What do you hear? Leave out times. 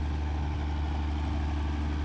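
Engine running steadily at a constant speed: a loud, low, even drone that does not change.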